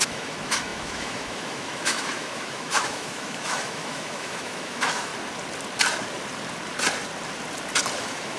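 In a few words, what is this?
hoe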